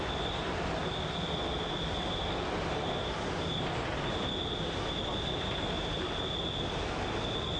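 Beijing Metro SFM04 train running through a tunnel, heard from inside the car: a steady rumble of wheels on rail with a high-pitched wheel squeal that cuts out and comes back several times.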